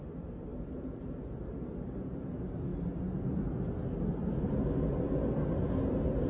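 A low, steady mechanical rumble, like a large engine or machine hum, slowly growing louder. A few faint clicks come in the second half.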